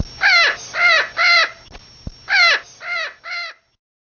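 Crow cawing: two runs of three short caws, each caw falling in pitch.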